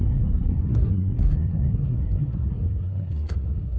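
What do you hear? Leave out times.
Low, steady rumble of engine and tyre noise heard inside a moving car.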